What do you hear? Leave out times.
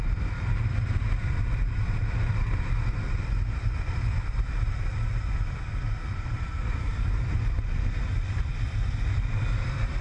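Yamaha motorcycle engine running under way through a series of bends, its pitch rising and falling with the throttle. Heavy wind noise on the bike-mounted microphone sits underneath.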